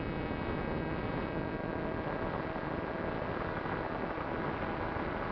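Motor and propeller of an FPV model aircraft running steadily in flight, heard from its onboard camera. A faint steady whine sits under loud rushing air and propeller noise.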